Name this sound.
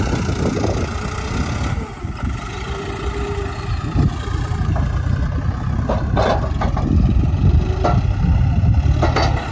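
tractor engine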